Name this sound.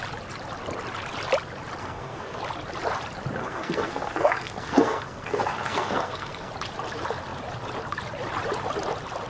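waves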